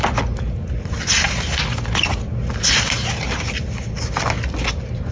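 Paper rustling with light clicks and scrapes as journal pages and paper inserts are handled and turned.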